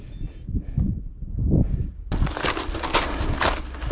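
Mountain bike tyres crunching over loose gravel, a dense crackle that starts abruptly about two seconds in. Before that there is a low rumble and a brief high chirp.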